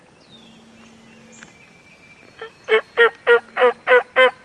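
Turkey yelping: a loud run of about eight evenly spaced yelps, roughly three a second, starting a little past halfway in.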